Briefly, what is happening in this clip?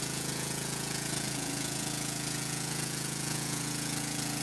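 Pressure washer running steadily, with the hiss of water spraying from a 15-inch rotary surface cleaner as it is pushed across wet concrete.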